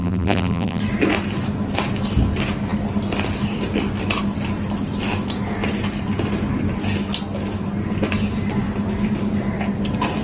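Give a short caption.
Close-up eating sounds: fingers mixing and squishing boiled rice on a steel plate, with chewing and wet mouth noises heard as irregular soft clicks, over a steady low hum.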